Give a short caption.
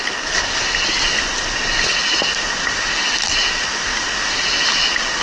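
Steady rain falling on the crops and vegetation, a continuous hiss with a steady high-pitched hum running through it, and a few scattered sharp taps.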